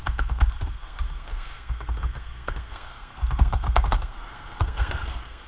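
Typing on a computer keyboard: quick key clicks in two runs with a sparser lull between.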